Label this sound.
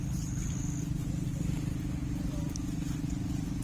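straight razor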